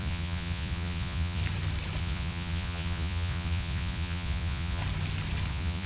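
Steady, even hiss of water falling from a pond's spray fountain, with a steady low rumble underneath.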